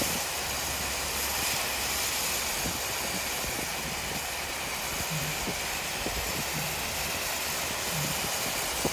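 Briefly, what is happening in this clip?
Steady road and tyre noise of a moving car, heard inside the cabin, with a few low thumps.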